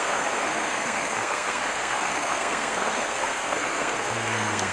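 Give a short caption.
Steady rushing of a stream flowing over rocks, with a few faint clicks.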